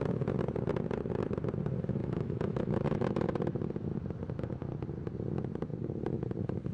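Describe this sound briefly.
Falcon 9 first stage's nine Merlin engines heard from the ground during ascent: a dense, loud rumble shot through with crackle.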